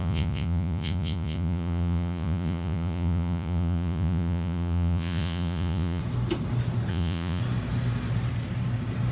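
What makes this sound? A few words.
frying egg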